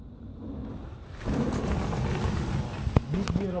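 Mountain bike tyres rolling over a dirt, leaf-strewn forest trail as riders come close, a steady noise that rises suddenly about one and a half seconds in, with two sharp clicks near the end.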